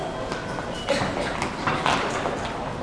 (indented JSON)
{
  "title": "Tokyo, entrance to the Ochanomizu station - evening commuters",
  "date": "2013-03-28 22:10:00",
  "description": "the place was dense with people, talking and rushing somewhere, beeps of the tickets gates, utility man cleaning the floor and moving stuff.",
  "latitude": "35.70",
  "longitude": "139.76",
  "altitude": "18",
  "timezone": "Asia/Tokyo"
}